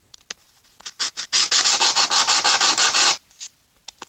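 Nail file rubbing fast back and forth over acrylic filler on a plastic Barbie doll's neck, sanding it smooth. A few light taps come first, then about one and a half seconds in, a quick run of rasping strokes, about seven a second, which stops shortly before the end.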